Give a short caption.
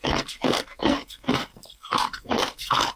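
Close-miked crunching of a block of shaved ice topped with passion fruit pulp as it is bitten and chewed.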